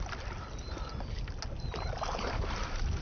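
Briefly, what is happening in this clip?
Water and wind noise around a kayak.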